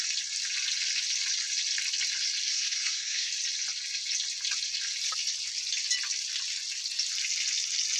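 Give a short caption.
Steady high hiss.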